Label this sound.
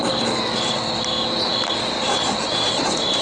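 cricket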